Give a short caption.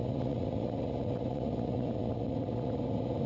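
Slingsby T-67 Firefly's piston engine and propeller running steadily, loud as heard inside the cockpit.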